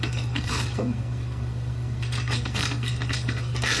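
Plastic trigger spray bottle pumped in quick squirts, each a short hiss of mist, in a run in the first second and another past the middle.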